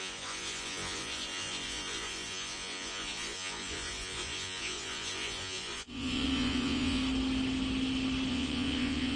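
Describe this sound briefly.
A steady rushing hiss.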